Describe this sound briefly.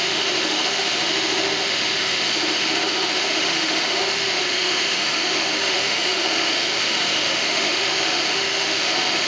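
Corded DeWalt drill running steadily, drilling a small hole through the glass of an aquarium sump with light pressure.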